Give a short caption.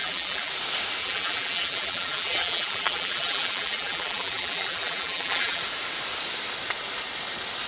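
Burger patties sizzling and frying in a pan over an open wood fire, a steady hiss broken by a few short clicks and scrapes as the patties are handled.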